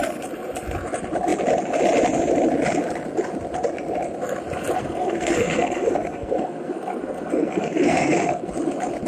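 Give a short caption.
Skateboard wheels rolling steadily over asphalt.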